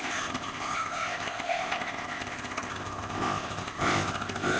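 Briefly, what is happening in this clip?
Two-stroke scooter engine running, its pitch rising and falling with the throttle.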